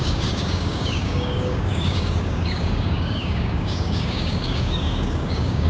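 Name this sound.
birds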